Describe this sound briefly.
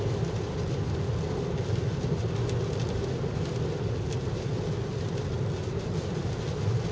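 Steady road and engine noise heard inside a car at highway speed, with heavy rain hitting the windshield and roof.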